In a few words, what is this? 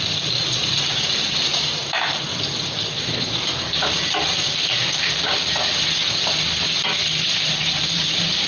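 frying food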